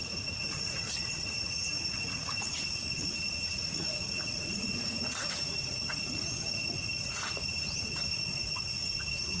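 Steady high-pitched insect drone, with a few brief sharp clicks over it.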